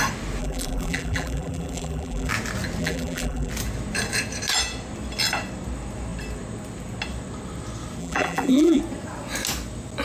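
A knife cutting through a baked cornmeal cake, clicking and scraping against the plate a few times at irregular intervals.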